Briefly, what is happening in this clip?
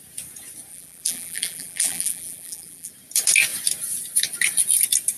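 Small plastic clicks and snaps as a Transformers action figure's parts and joints are twisted and clicked into place by hand.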